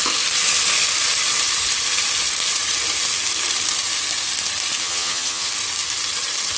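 Sliced onions, shallots and green chillies sizzling steadily in hot oil and ghee in a pressure cooker, being sautéed soft with a pinch of salt.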